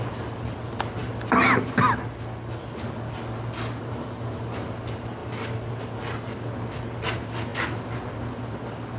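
A man coughs twice in quick succession about a second in, over a low steady hum, with a few faint clicks near the end.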